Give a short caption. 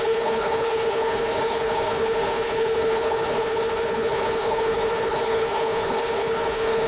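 iFlight XL7 quadcopter's brushless motors and propellers whining at a steady pitch under constant climbing throttle, heard from the onboard camera over a steady rush of wind hiss.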